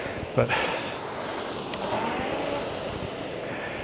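Concept2 RowErg air-resistance flywheel whirring in a steady whoosh during an easy stroke at a low rate of 18 strokes per minute.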